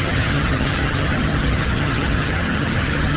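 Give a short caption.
Steady city street noise with a low rumble of road traffic throughout.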